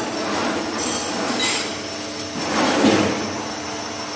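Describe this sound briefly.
CNC lathe turning a steel shaft: an even hiss of coolant spray and cutting over the machine's steady running hum.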